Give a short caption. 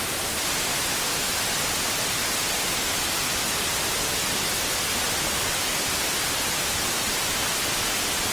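Loud, steady static hiss like white noise, strongest in the high end and unchanging throughout. It buries the soundtrack, so none of the speech seen in the picture comes through.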